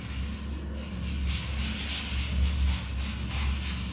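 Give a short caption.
Whiteboard eraser rubbing across a marker-written whiteboard in repeated wiping strokes, over a steady low hum.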